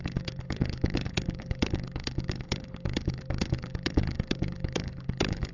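A rapid, irregular string of sharp cracks, many a second, over a steady low hum.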